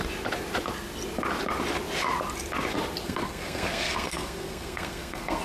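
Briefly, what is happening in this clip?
Puggle chewing and gnawing on a fetch-stick chew toy: irregular clicks and snaps of teeth biting into the toy.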